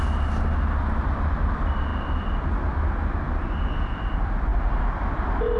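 Steady low hum with a short high beep repeating about every two seconds; near the end a steady telephone ringback tone starts, the line ringing on a call being placed.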